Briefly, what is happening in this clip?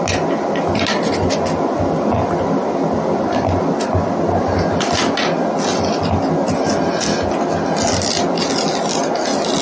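Paper backing being peeled and handled off an adhesive sheet: scattered small crinkles, scratches and taps over a steady low background noise.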